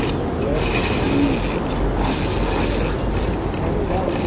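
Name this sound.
fishing reel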